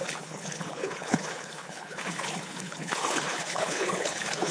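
Shallow seawater splashing and sloshing around a person's legs as he wades, with a sharp knock about a second in.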